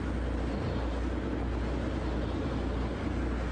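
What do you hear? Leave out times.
Phi Phi Cruiser passenger ferry under way: a steady, deep engine hum with water rushing past the hull. Wind buffets the microphone throughout.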